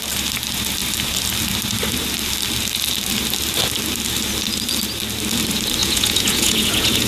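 Salami and onions frying in hot oil in a cast-iron pan over a small wood fire: a steady, crackling sizzle. A few sharper clicks come near the end.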